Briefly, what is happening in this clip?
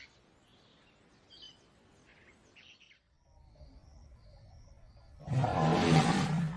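African elephant trumpeting.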